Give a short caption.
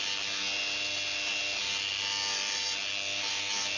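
Electric arc welding a bead along a steel plate joint: the arc sizzles steadily with a hum under it.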